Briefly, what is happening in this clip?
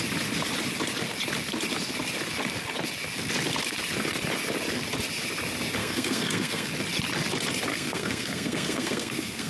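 A YT Jeffsy 27 full-suspension mountain bike rolling fast down a wet, leaf-covered trail: steady tyre noise and bike rattle.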